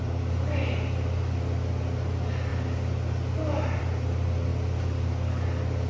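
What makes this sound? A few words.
motor hum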